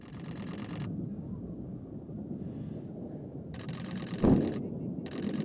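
Steady low rumble of outdoor field audio, with a single heavy thump about four seconds in. A high hiss cuts in and out abruptly three times.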